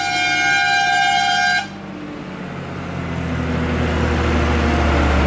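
Truck air horn blowing a steady multi-tone chord, cutting off abruptly about two seconds in. Then the Tata truck's diesel engine and tyres grow steadily louder as it approaches.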